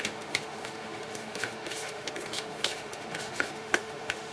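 Fork whisking egg wash in a bowl: irregular light clicks and taps of the fork against the bowl, over a faint steady hum.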